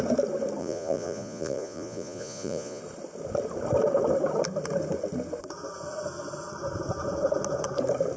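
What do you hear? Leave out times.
Scuba diver breathing underwater through a regulator: a short hissing inhale.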